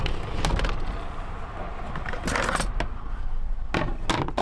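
A wooden cupboard being opened and kitchen things being handled, with several knocks and clatters, including a plastic chopping board being taken out and set down near the end. A loud steady rumble runs under it all.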